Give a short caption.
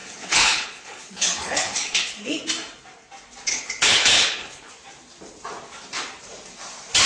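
A dog barking repeatedly in a bare, echoing room, with a person's voice among the barks.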